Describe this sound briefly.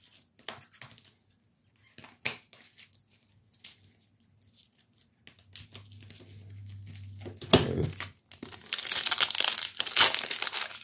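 Scattered faint clicks and rustles of trading cards being handled and slid into plastic toploaders.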